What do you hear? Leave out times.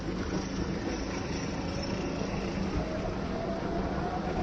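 Go-kart engine running under way on a wet track, heard from on the kart with wind on the microphone and a hiss of water spray.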